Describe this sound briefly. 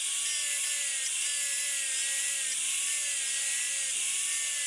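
Electric angle grinder with an abrasive disc grinding a steel axe head: steady grinding hiss over a motor whine that rises and dips, broken by a few very short gaps.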